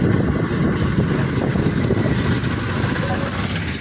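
Motorbike riding on a wet road in the rain: wind rushing over the microphone over the engine running, with a hiss of tyres and spray from the wet surface. It grows a little quieter near the end.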